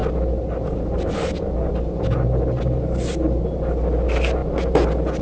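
Table knife spreading chocolate topping over a cake in a plastic tub: soft, scattered scrapes and light taps of the blade, with one sharp click about five seconds in, over a steady low hum.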